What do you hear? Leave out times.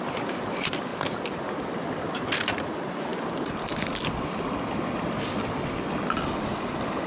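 Steady rush of the nearby river's flowing water, with a few sharp clicks and a short scrape of something being handled.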